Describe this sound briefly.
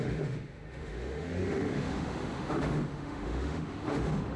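A large vehicle's engine running steadily, slowly getting louder and a little higher in pitch.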